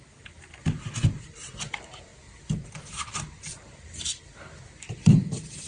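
Handling sounds: a few soft knocks and taps as a Milwaukee M12 cordless ratchet is laid down on a rubber mat and a steel socket is picked up. The sharpest knock comes about five seconds in. The ratchet's motor is not running.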